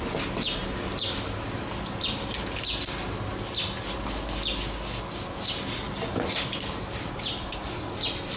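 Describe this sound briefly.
Small birds chirping.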